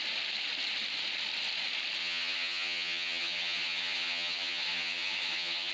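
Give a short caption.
A shallow rocky creek running steadily over stones and small cascades, an even hiss of flowing water.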